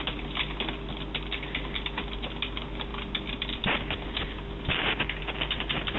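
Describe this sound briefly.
Computer keyboard typing: faint key clicks in uneven quick runs, with a few louder clusters, over a faint steady hum.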